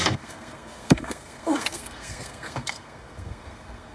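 A white shelf unit being loaded into a car's open boot: one sharp knock about a second in, then a short falling squeak and a few light clicks as it is handled.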